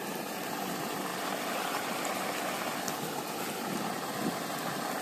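Steady low hiss of outdoor background noise, with no distinct events.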